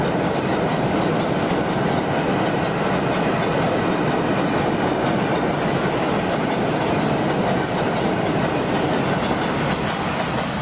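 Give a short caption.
A Class 60 diesel locomotive approaches and passes.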